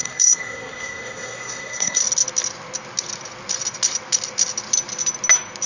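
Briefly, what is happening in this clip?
Small clicks and clinks of lab glassware being handled.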